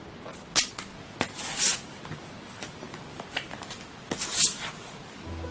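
Large round cardstock photo cards being handled and laid on top of one another: faint rustling with about four short paper taps and slides.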